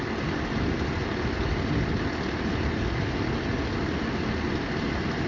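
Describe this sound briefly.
Steady low rumble of city traffic.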